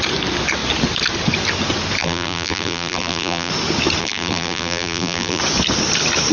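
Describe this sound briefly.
People eating: chewing, with frequent sharp clicks of chopsticks against stainless steel bowls.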